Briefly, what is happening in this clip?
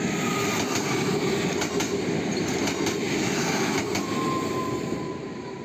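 Diesel locomotive rolling past close by.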